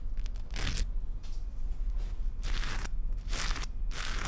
Soundscapes > Other
nails scratching green side of sponge to imitate hair brushing